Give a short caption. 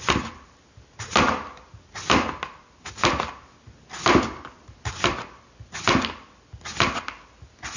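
Chef's knife slicing a whole cucumber into rounds on a plastic cutting board.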